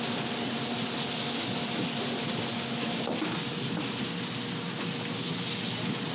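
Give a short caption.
Water spraying hard from rows of jets onto taro roots in a washing trough, a steady rain-like rush, with a steady machine hum underneath. One sharp knock late on.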